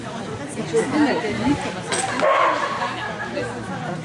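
A dog barks once, sharply and loudly, about two and a half seconds in.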